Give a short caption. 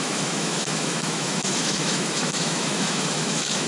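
Wood campfire crackling and popping.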